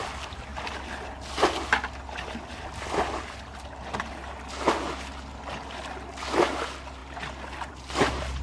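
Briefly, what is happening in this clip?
Water being bailed out of a shallow muddy stream with a plastic bucket.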